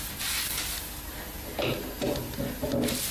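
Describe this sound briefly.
Hands squeezing and rubbing shampoo lather through twisted afro hair at the scalp: an uneven, wet crackling rustle that comes and goes in bursts as the fingers work.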